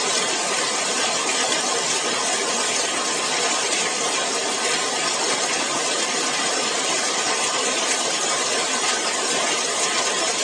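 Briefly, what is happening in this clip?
Heavy rain falling steadily on a zinc sheet roof, a dense, even patter with no let-up.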